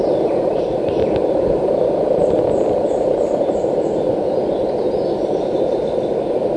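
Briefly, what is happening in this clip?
Rainforest ambience: a steady low rushing noise with faint, scattered chirps of distant birds.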